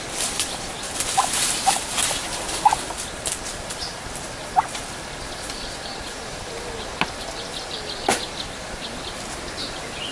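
Footsteps crunching and rustling through dry leaf litter and twigs, with scattered small crackles, then two sharp snaps about a second apart in the second half.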